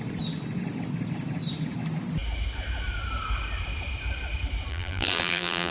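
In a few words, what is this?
rifle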